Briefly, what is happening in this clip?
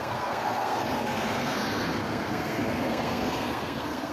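A car driving past on a wet street.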